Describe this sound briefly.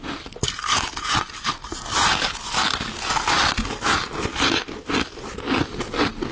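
Soft freezer frost being bitten and chewed close to a clip-on microphone.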